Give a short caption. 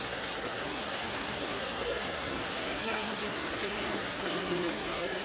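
Heavy rain falling, a steady, even hiss of downpour that does not let up.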